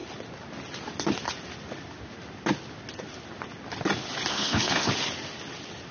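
Long-pole harvesting sickle chopping at oil palm frond bases: a series of sharp cutting strokes, with a longer rustling noise about four to five seconds in.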